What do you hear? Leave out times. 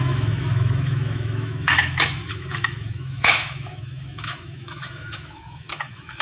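Plastic clicks and taps as a 9-volt battery is pressed into a hand-held radio transmitter's battery compartment and the plastic cover is snapped shut.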